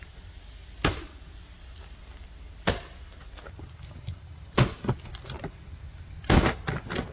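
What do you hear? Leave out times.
Blade chopping into wood.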